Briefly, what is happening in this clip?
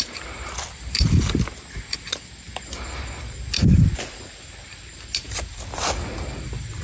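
Hand pruning shears snipping small durian twigs.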